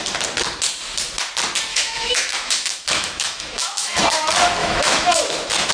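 Step team clapping and slapping in unison: a fast run of sharp claps and smacks, about five a second, in an uneven, stepping rhythm.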